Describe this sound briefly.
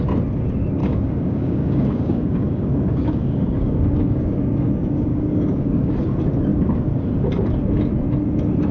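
Diesel engine of a Takeuchi TB2150 excavator running hard while digging, with frequent knocks and scrapes of the bucket in rocky ground.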